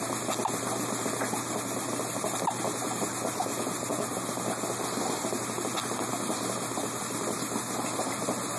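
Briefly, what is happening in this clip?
A baby hiccupping.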